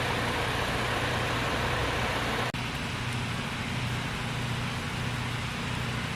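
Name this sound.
fire engine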